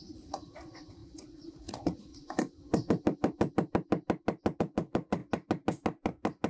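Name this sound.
hammer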